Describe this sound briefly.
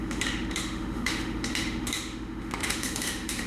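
A spoon knocking and scraping against the inside of a steel mixer-grinder jar to get the thick moong dal batter out.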